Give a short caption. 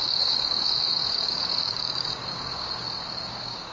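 Outdoor nature ambience of frogs and insects chorusing in a steady high-pitched drone.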